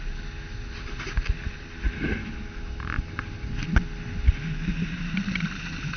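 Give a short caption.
A motor running with a steady low hum.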